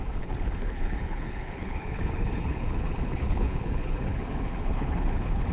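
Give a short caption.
Traxxas X-Maxx electric RC monster truck driving on gravel, heard from on board: the motor and drivetrain whine glides slowly up and down in pitch with speed, over a steady rumble of tyres on the gravel.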